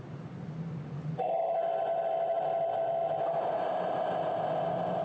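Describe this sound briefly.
Afterlight Box ghost-box software playing through a laptop.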